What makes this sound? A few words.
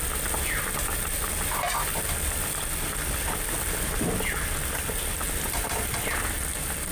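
simmering curry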